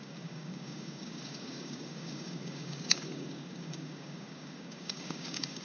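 A sharp click about three seconds in, and a few fainter clicks near the end, as a disposable lighter is struck to light a stick of dry bark, over a steady low outdoor rushing noise.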